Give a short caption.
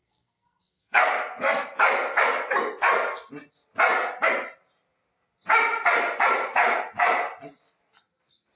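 Small dog barking in quick volleys of several barks at a time, with short pauses between the volleys, while play-fighting with a cat.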